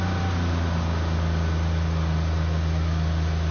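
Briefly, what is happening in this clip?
Tour boat's outboard motor running at a steady cruising speed: a constant low drone over the hiss of water along the hull.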